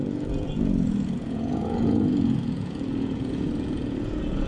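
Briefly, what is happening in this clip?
Motorcycle engine accelerating from low speed in traffic.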